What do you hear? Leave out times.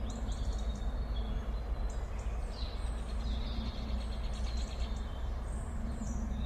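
Countryside ambience: many small birds chirping and singing throughout, over a steady low background rumble.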